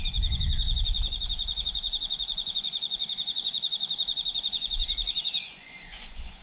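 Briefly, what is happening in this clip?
Outdoor nature ambience.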